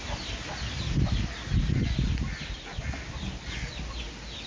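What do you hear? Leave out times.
Chickens clucking, with many short, high chirps running throughout and a few low rumbling bursts.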